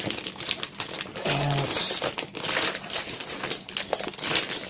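Clear plastic bag crinkling and rustling in irregular bursts as a laptop is slid out of it by hand.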